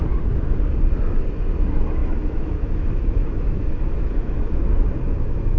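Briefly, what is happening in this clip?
Steady wind rush buffeting the microphone, with the road and running noise of a Yamaha X-Max automatic scooter riding downhill.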